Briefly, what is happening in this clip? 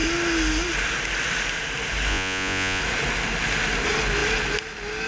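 Yamaha racing quad's engine running at high, nearly steady revs through a dirt-track corner.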